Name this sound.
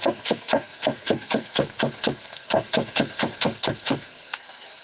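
knife chopping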